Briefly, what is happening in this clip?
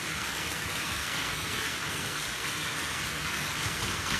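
Battery-powered Plarail toy train, the Seibu 9000 series, running on blue plastic track: the small motor whirrs and the wheels rattle on the track joints in a steady hum. It runs a little slow, its batteries due for changing.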